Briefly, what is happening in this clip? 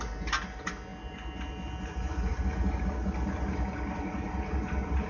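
PHA-20 diesel-electric locomotive running, heard from inside its cab: a deep, throbbing engine rumble under the noise of the moving train, with a few sharp knocks.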